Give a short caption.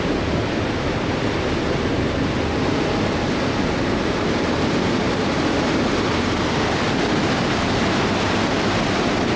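Steady rush of churning water and wind heard from the deck of a moving harbour ferry, its wake washing behind the boat.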